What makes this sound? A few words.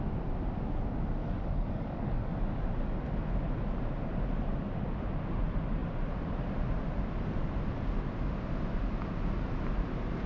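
waterfall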